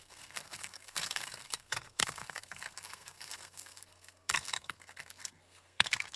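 Gloved hands scraping and digging in loose volcanic soil and lava rubble: a few short, irregular crunching scrapes of grit and cinders.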